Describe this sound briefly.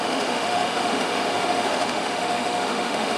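Stationary scroll saw running, its reciprocating blade cutting through thick yellow birch hardwood with a steady buzzing rattle.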